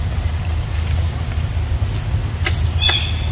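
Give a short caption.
Outdoor forest ambience: scattered short bird chirps over a steady low rumble.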